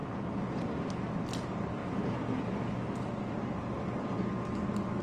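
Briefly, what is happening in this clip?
A steady low hum throughout.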